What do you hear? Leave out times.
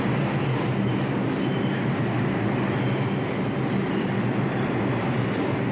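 A New York City subway train running into the station and along the platform.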